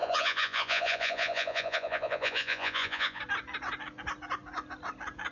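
Laughing kookaburras cackling together: a loud, fast run of repeated calls, about eight a second, easing to a softer chatter after about two and a half seconds.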